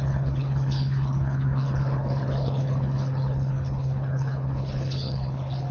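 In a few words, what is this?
hum and birds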